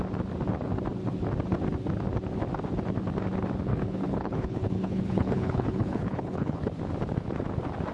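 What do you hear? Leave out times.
A rigid inflatable boat's engine running with a steady, unchanging hum, with wind buffeting the microphone.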